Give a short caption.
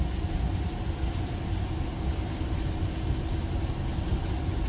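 Steady road noise inside a Tesla's cabin at highway speed in heavy rain: a low rumble of tyres on wet pavement with the hiss of rain and spray on the car, and a faint steady hum.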